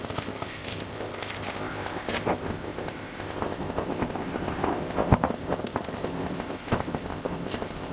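Wind buffeting the microphone of a bicycle-mounted camera while riding, over a steady road rumble with scattered knocks and rattles from the bike on the pavement.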